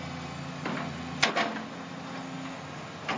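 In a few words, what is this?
excavator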